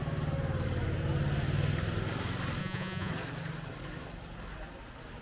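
A motor vehicle's engine passing close by, growing louder to a peak about two seconds in and then fading away.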